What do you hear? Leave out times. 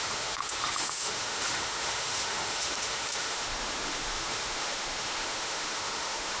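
Steady rush of a small forest stream.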